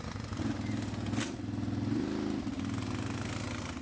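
ATV engine running on an off-road trail, its pitch rising and falling in steps with the throttle. One sharp knock about a second in.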